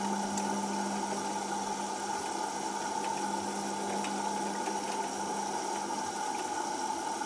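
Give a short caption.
Hotpoint Aquarius WML540G washing machine mid-wash: the drum motor hums as the drum tumbles the wet load, with light clicks and sloshing.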